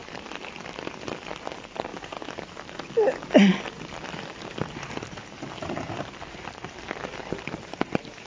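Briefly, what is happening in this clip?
Steady rain falling on an umbrella held overhead, a constant hiss full of small drop ticks.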